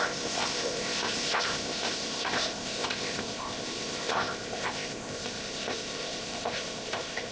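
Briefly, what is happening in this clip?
Sundae bokkeum (blood sausage and pork offal) stir-frying and sizzling in a hot pan, with a metal spatula scraping and clacking against the pan at irregular intervals. A steady hum runs underneath.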